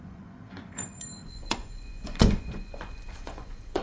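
A door clicking and then shutting with a thump about two and a half seconds in, followed by soft footsteps on the floor.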